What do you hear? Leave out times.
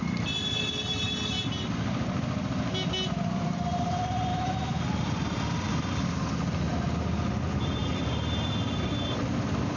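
Motorcycle riding along in traffic: steady engine and road-wind noise, with short vehicle horn toots several times.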